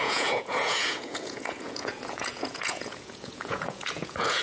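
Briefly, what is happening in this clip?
A man biting and chewing braised pork knuckle: a dense run of short mouth clicks.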